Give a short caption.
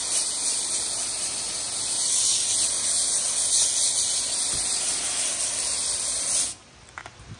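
Garden hose spray nozzle spraying water onto soapy plastic trim pieces on concrete, rinsing them.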